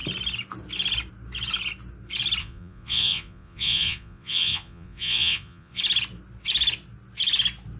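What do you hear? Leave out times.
Budgerigar chick begging while being fed by its mother.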